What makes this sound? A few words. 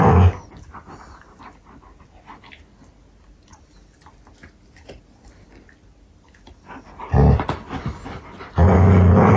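dog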